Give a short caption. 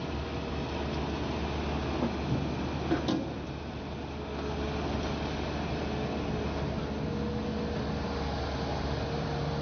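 Bobcat skid-steer loader's diesel engine running steadily under load as it digs, lifts its bucket and drives.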